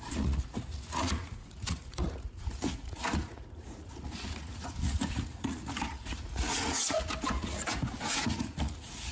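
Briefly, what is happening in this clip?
A cardboard box being closed and handled: irregular knocks and thumps of cardboard flaps and box, mixed with short rustles of paper.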